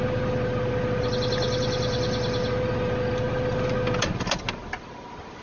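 A car engine idling with a steady hum, which cuts out about four seconds in with a few sharp clicks, leaving quiet outdoor background. A short, rapid, high chirping trill sounds about a second in.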